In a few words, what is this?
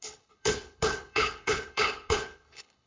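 hammer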